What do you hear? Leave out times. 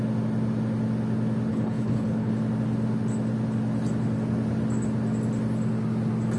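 Steady low hum at two fixed pitches.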